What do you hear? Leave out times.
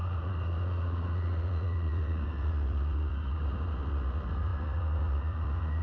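Vintage modified race car's V8 engine running hard at racing speed, heard on board.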